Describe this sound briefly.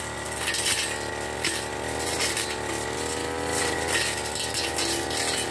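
Backpack brush cutter engine running at high revs throughout, its pitch wavering slightly as the cutting head works through grass and weeds. Frequent sharp clicks and rattles run over the engine sound.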